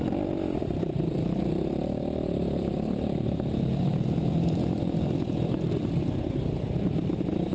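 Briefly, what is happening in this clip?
Mini motocross bike engine heard from on board, revving up and down repeatedly as it is ridden around a dirt track.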